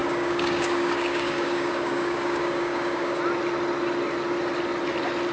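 A boat engine running steadily, a constant even drone.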